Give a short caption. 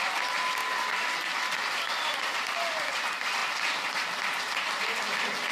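A large audience applauding continuously.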